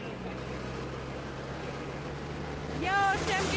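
Bus engine running steadily, heard from inside the moving bus with road noise. A voice calls out briefly about two and a half seconds in.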